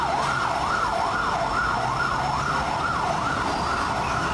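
Fire engine siren wailing rapidly up and down, about two sweeps a second, as an aerial ladder fire truck drives off.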